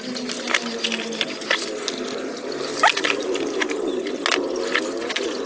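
Scattered light clicks and taps of hands handling a wire inside an opened plastic multimeter case, the sharpest about four and a half seconds in, over a faint steady hum.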